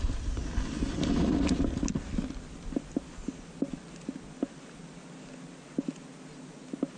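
Casting with a baitcasting rod and reel: low rushing handling noise as the rod swings through the cast and the line pays out, with one sharp click about two seconds in. This is followed by scattered soft ticks and knocks from the rod and reel as the walk-the-dog topwater lure is twitched back.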